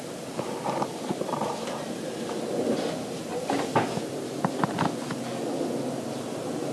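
Low, steady background rumble with a few short soft clicks and knocks around the middle.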